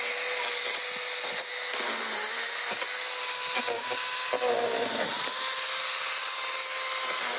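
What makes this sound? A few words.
electric chainsaw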